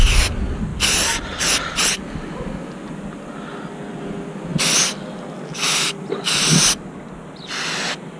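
Rust-Oleum aerosol spray can spraying paint in short bursts, about nine in all, each a brief hiss with quiet gaps between.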